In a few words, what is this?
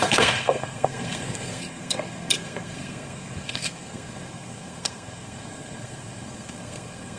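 compound bow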